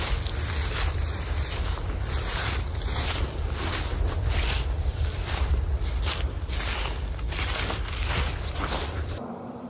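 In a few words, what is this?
footsteps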